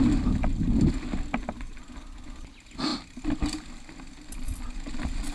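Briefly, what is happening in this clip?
Mountain bike rolling fast down a dirt forest trail, heard from a camera on the rider.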